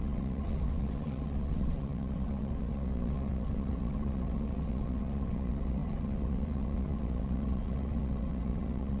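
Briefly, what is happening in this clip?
Scania N230UD double-decker bus's five-cylinder diesel engine idling steadily while the bus stands still, heard from inside the lower-deck saloon.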